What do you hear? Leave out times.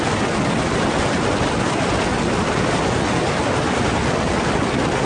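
Open-cockpit Boeing PT-17 Stearman biplane's radial engine running loud and steady over a rush of wind.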